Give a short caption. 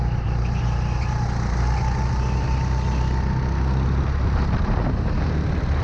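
Rental go-kart engine running hard at racing speed, heard from the driver's seat.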